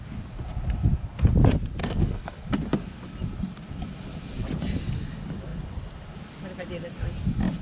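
Low rumble of wind on the microphone, broken by a few knocks and scrapes as a small plastic kayak moves on a plastic dock launch ramp. The loudest knocks come in the first three seconds.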